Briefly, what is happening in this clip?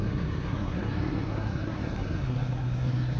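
ATV engine running close to the microphone while riding along a dirt track.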